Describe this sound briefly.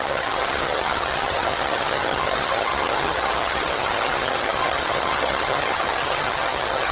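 Salmon spawning stream rushing steadily: an even, unbroken wash of running water.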